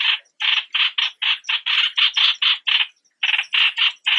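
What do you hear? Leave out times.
Yellow-vented bulbul calls played as a bird-lure recording.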